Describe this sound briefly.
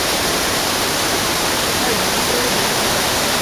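Steady rush of water pouring over rock at the top of a waterfall.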